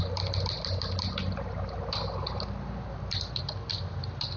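Keystrokes on a computer keyboard: irregular clicks in short runs with brief pauses between them, as a command is typed.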